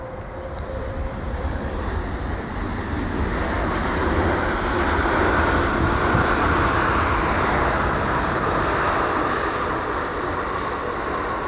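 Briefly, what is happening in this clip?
Airbus A330-300's engines roaring during the landing roll.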